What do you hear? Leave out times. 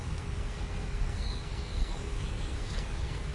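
Outdoor ambience with wind rumbling on the microphone and a faint steady hum underneath.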